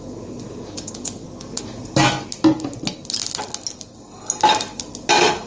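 Kitchen utensils clinking and knocking against a metal pan as cooking oil is added: a scattering of sharp clinks, the loudest a little over one and a half seconds in and again about five seconds in.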